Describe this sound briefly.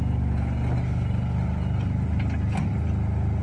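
Small engine of a compact skid steer loader running steadily.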